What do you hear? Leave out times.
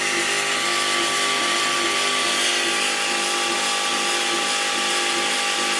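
Woxcker JL7 10W diode laser engraver running a job: a steady hum from its air pump and the cooling fan in the laser head, with a motor whine that rises and falls in pitch several times as the head travels.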